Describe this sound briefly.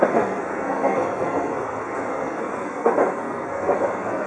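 Running noise of a Chichibu Railway 1000 series electric train (former JNR 101 series), heard from inside the driver's cab as it travels along single track.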